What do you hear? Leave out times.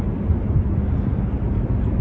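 Steady low mechanical rumble with a faint droning hum, like distant engines or machinery.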